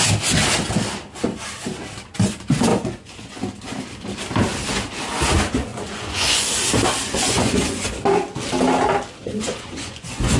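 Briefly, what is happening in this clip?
A cardboard box being unpacked: flaps pulled open and the plastic-wrapped, polystyrene-padded contents handled, giving irregular knocks and bumps and stretches of rustling plastic.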